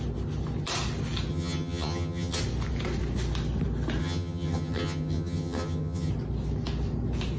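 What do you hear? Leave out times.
Disposable exam gloves being pulled onto the hands and worked over the fingers: rubbing and crinkling.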